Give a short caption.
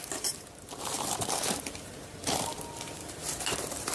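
Plates and dishes clattering and food wrappers crinkling as a meal is laid out.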